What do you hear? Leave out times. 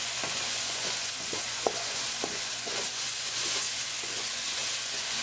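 Blended spice paste of onion, garlic, turmeric and ginger sizzling in a nonstick pan.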